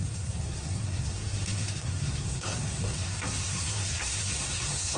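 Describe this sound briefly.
Onion and tomato frying in oil in a kadhai, sizzling steadily over a low hum.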